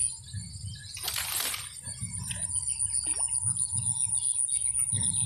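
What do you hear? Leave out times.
Open-air ambience: a steady high-pitched insect buzz with scattered bird chirps and a low rumble of wind on the microphone. A few sharp clicks break in.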